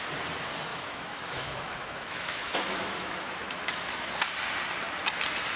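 Ice hockey play: a steady scraping hiss of skates on the ice, broken by several sharp clacks of sticks hitting the puck and ice.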